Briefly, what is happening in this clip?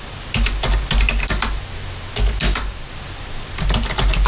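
Typing on a Logitech K400 non-mechanical keyboard.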